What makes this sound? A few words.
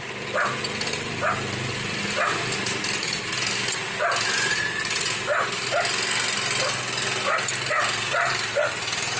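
dog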